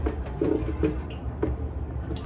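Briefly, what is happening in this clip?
Light clicks and knocks of a plastic face-wash bottle and pump being handled.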